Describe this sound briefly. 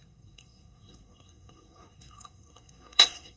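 Metal spoon and fork clinking and scraping against a bowl while noodle salad is scooped up.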